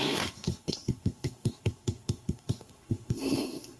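A rapid run of about a dozen light taps, roughly five a second, on an upturned miniature display base freshly flocked with static grass, knocking the loose excess fibres off. A short rustle of handling comes before the taps.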